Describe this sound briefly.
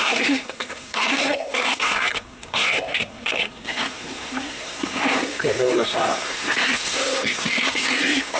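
Long steel ladle stirring and scraping whole red chillies and peanuts frying in hot oil in a large iron kadai: the oil sizzles steadily under repeated metal scrapes and clinks against the pan.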